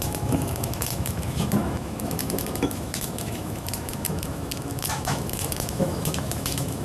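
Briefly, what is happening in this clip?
Irregular sharp clicks and light crackling at a charcoal grill as raw pork skewers on lemongrass stalks are laid on a wire grill rack.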